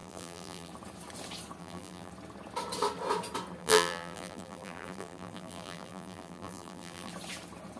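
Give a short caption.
Chicken curry with masala frying in a large aluminium pot on a gas stove, a steady bubbling sizzle.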